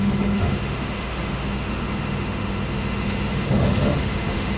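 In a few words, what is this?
garbage truck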